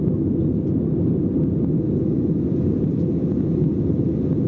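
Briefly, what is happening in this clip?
Steady, low cabin noise of a jet airliner climbing after take-off: engine and airflow noise heard from inside the passenger cabin, unbroken and dull.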